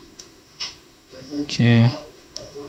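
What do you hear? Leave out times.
A few faint, sharp clicks as a smartphone's on-screen keyboard is tapped.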